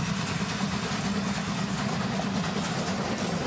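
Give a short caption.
Steam-hauled passenger train running along the line.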